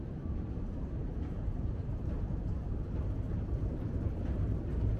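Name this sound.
escalator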